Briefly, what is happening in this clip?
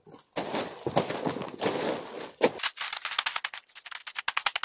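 Small hand hoe chopping into soil, roots and dry leaf litter, each blow a sharp thud with scraping and rustling as the ground is cleared.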